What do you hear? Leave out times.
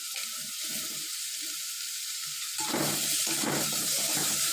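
Chicken pieces sizzling as they fry in a stainless steel pot, with a metal spatula scraping and clinking against the pot.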